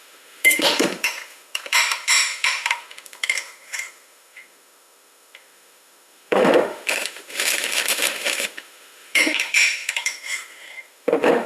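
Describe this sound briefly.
A plastic zip-top bag crinkling and rustling in irregular bursts as sliced raw meat is put into it and handled, mixed with knocks and clinks from a glass jar of sauce.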